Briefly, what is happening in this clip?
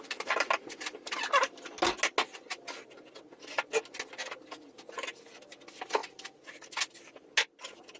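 Irregular sharp clicks and knocks of wooden parts and tools being handled on a workbench while a plywood dog staircase is assembled.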